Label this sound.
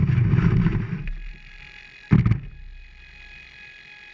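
engine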